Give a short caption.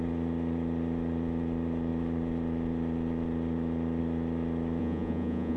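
MV Agusta Brutale 800 Dragster RR's three-cylinder engine through a QD aftermarket exhaust, running at steady, low revs while riding slowly.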